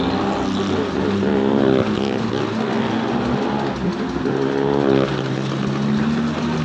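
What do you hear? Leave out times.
Car and motorcycle engines running hard as they circle the vertical wall of a well-of-death drum. The engine note swells and rises and falls in pitch a few times.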